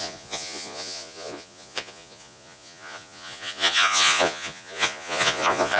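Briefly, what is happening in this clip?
Paper pages of a picture book rustling and crinkling as they are turned and handled, with a few sharp snaps.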